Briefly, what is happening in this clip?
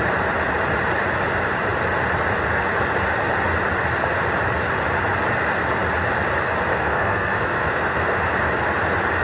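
Stream water pouring over a smooth rock chute into a churning pool of white water: a steady, unbroken rush.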